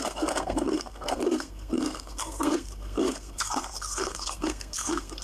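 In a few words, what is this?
ice chewing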